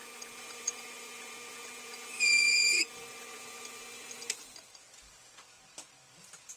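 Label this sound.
lathe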